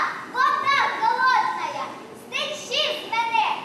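A group of young girls from a children's folk ensemble calling out short phrases together in a chant, without instrumental accompaniment, with a short pause about halfway through.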